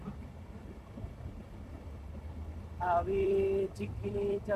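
Steady low vehicle rumble, then a voice singing long held notes in three or four phrases from about three seconds in.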